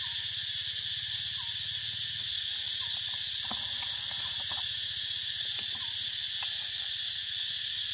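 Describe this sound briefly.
A steady, high-pitched insect chorus with no pauses, and a few faint brief rustles and clicks beneath it.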